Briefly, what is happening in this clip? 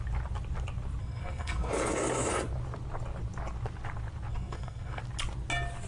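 Close-miked eating of spicy noodles.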